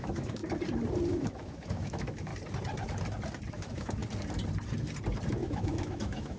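A loft full of racing pigeons cooing, in low repeated calls that come and go, with wings flapping and fluttering as birds take off and settle.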